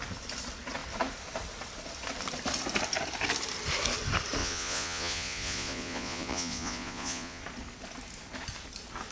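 Mountain bikes rolling down a rocky dirt trail: tyres crunching over stones and roots, with many small clicks and knocks from the bikes rattling over the bumps.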